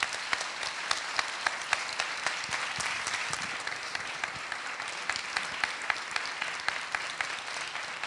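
Audience applauding steadily, with individual sharp claps from someone close by standing out above the general clapping.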